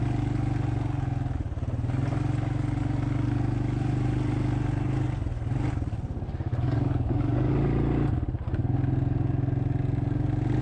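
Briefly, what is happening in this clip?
Dirt bike engine running steadily at low, fairly even revs while riding a woods trail, with occasional short rises in pitch and scattered knocks and rattles from the bike over the rough ground.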